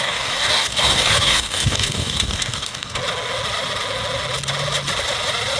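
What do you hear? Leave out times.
Small electric RC truck's motor and gear drivetrain whining, heard from a phone mounted on the truck itself, over a constant noisy rush as it drives over dirt.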